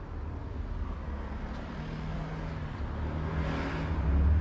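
Road traffic: a motor vehicle's engine hum, with a swell of engine and tyre noise as it passes about three and a half seconds in, getting louder toward the end.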